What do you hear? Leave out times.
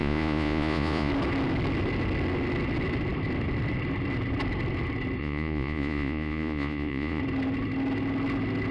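Very loud V8 engine of a Midwest Modified dirt-track race car, heard from inside the car at racing speed.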